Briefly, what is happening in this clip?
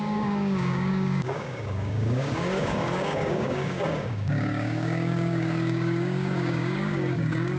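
Subaru Forester's flat-four engine held at high revs as the car drives through deep mud, its pitch wavering slightly.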